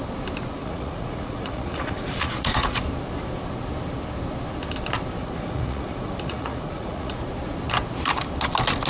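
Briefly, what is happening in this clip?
Computer keyboard typing in short bursts of keystrokes separated by pauses, as compound names are entered into a search field. A steady low hum runs underneath.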